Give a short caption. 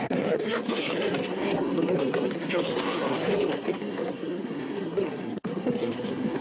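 Open safari vehicle's engine running as it drives off-road through dry grass and bush, with grass and branches scraping and rubbing along the body and scattered clicks and rattles.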